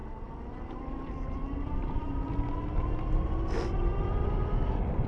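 Super73 S2 e-bike's electric hub motor whining as the bike speeds up, its pitch rising slowly, over a steady low rumble of wind and road noise. A single sharp click about three and a half seconds in.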